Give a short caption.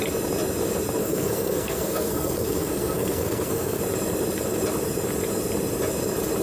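Cassette gas stove burner hissing steadily under a small cup of water as it heats.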